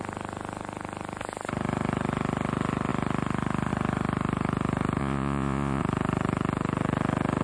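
Steady hum and hiss of a silent film's transfer, with no recorded sound of its own; the noise steps up in level about one and a half seconds in, at a change of shot.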